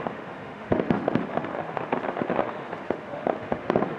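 Aerial fireworks display: a dense run of shell bursts, bangs in quick succession with crackling between, the loudest arriving about a second in.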